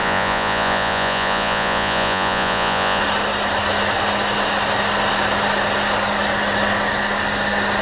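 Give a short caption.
Hand-held hair dryer running steadily, blowing on wet hair, a constant whir with a low hum underneath.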